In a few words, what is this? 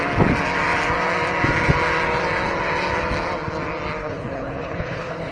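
race truck engine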